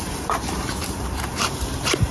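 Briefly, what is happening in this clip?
Cardboard lighter gift box handled with gloved hands on a stone countertop: quiet handling noise with a few sharp taps and clicks.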